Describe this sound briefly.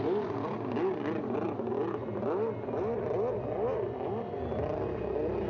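Several racing personal watercraft (aquabikes) running at speed together, their engines revving, with many pitches wavering up and down at once.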